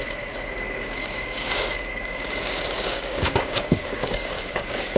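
A signed jersey being handled and lifted out of its cardboard box: rustling and crinkling, with a few sharp knocks in the second half.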